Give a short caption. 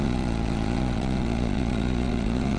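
A 1960 Vespa scooter's two-stroke single-cylinder engine running at a steady, unchanging pitch while the scooter is ridden along.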